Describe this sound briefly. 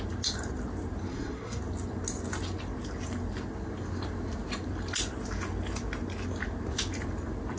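Close-miked eating: a person biting and chewing tandoori chicken pulled apart by hand, heard as scattered sharp clicks and mouth sounds over a steady low hum.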